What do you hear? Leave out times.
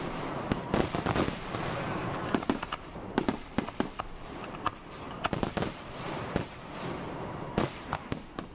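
Recorded battle sound of massed musket fire: many overlapping gunshots crackling irregularly and without a break, over a steady noisy background, at a fairly even level throughout.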